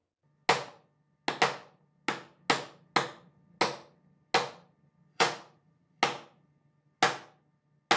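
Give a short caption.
Hammer strikes on a chisel held along a scribed line in a solid-wood board.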